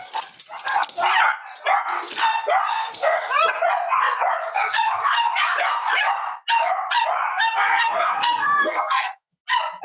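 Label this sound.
dog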